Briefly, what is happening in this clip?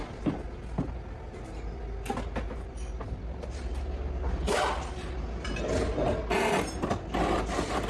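Scattered sharp knocks and clicks of plastic and metal parts being worked loose and handled while a Toyota Vitz hatchback is taken apart.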